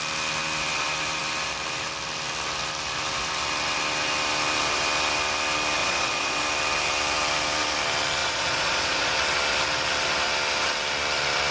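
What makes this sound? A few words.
rotary hammer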